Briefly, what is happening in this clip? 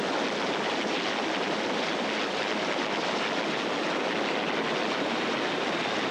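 Sea King rescue helicopter hovering low overhead.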